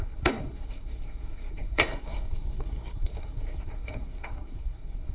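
Scattered light clicks, about five or six spread irregularly, from a CR2032 coin-cell CMOS battery being worked out of and pressed into its spring-clip holder on a PC motherboard.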